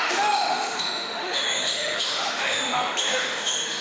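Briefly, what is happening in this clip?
A basketball being dribbled on a hardwood gym floor, with repeated sharp bounces, as voices of players and spectators echo in the gym.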